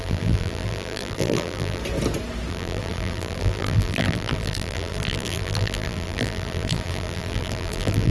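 Scattered clicks, taps and light rattles of a switching power supply's circuit board, aluminium heatsink and plastic case being handled, with a faint steady hum underneath.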